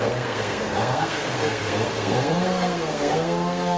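A small petrol engine revving up and down repeatedly, rising twice in the second half to a held higher rev.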